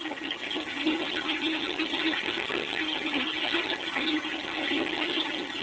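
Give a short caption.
Water splashing and trickling steadily into a small garden koi pond, an even rushing sound with a fine crackle throughout.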